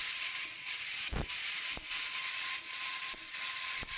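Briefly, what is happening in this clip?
Angle grinder with a sanding pad sanding a carved wooden panel.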